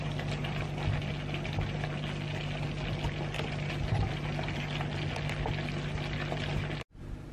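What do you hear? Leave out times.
Thick sour-cream beef stroganoff sauce simmering in a pan on a gas burner, a steady soft bubbling with small pops over a constant low hum.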